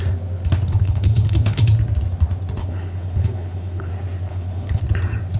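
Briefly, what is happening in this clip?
Typing on a computer keyboard: bursts of quick key clicks with short pauses, over a steady low hum.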